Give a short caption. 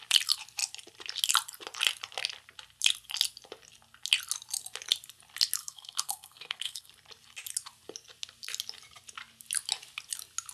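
Chewing of a Japanese wagashi sweet.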